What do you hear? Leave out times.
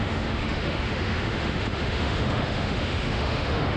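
Dirt bike engine running at a steady cruise on a gravel road, buried under heavy wind rush on the helmet-mounted microphone.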